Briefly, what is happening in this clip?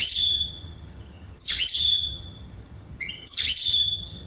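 European goldfinch calling.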